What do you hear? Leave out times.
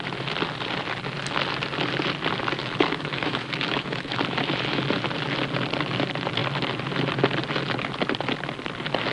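TIG welding arc on stainless steel, making tack welds.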